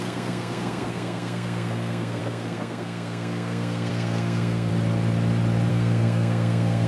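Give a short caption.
A boat's motor running steadily under way, with the rush of water around the hull.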